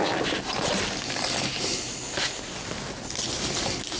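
Fabric carrying case being handled and its zipped lid folded open: rustling with scattered light clicks and knocks, loudest right at the start.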